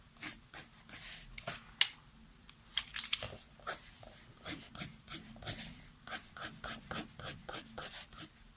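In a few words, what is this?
colored pencil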